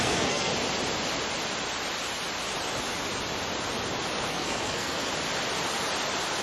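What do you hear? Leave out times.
Ocean waves: a steady rush of surf that swells and recedes slowly.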